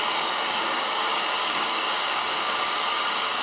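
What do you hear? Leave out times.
Steady hiss of a handheld gas torch flame blowing into a ceramic melting dish, melting down recovered silver. The sound holds even throughout.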